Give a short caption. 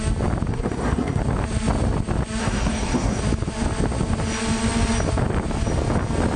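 DJI F550 hexacopter's six electric motors and propellers buzzing steadily as it hovers in GPS position hold, heard close up from a camera on the frame. The pitch wavers a little as the motors make small corrections.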